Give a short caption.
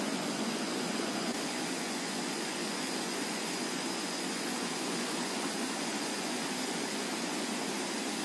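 Steady rushing of river water flowing past, an even noise with a faint steady high tone underneath.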